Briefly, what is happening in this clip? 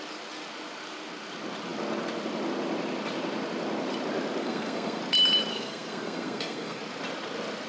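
Copper pipe and ProPress fittings being handled, clinking together with a short metallic ring.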